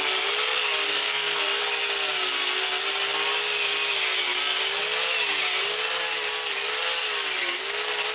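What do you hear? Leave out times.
Angle grinder with a wire cup brush running steadily and scrubbing rust and old paint off a rusty metal finial: a high motor whine whose pitch wavers as the brush is worked over the piece, under a loud hissing scratch of the wires.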